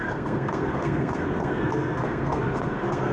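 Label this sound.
horse hooves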